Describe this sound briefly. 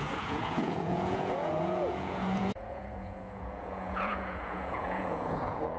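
Rally cars driven hard one after another through a tight tarmac corner: engines revving up and down as the drivers lift and accelerate, with tyres squealing. The sound cuts abruptly several times as it switches from one car's run to the next.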